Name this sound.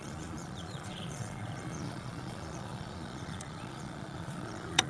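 train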